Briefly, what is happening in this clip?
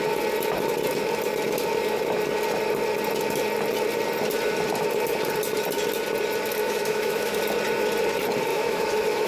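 Presto Poplite hot-air popcorn popper running: a steady fan whir with many small sharp pops from the kernels popping inside the chamber.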